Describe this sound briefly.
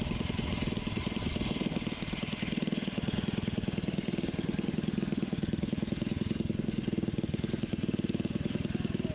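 A 212cc single-cylinder four-stroke engine on a motorized kayak, running loud and steady while it drives the kayak out across the water.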